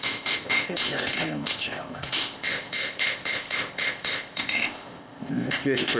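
Hand hammer striking a red-hot steel froe blade on an anvil. The blows come quick and ringing, about four to five a second, in two runs separated by a short break, and stop about four and a half seconds in.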